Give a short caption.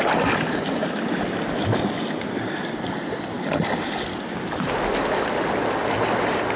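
A fast-flowing river rushing.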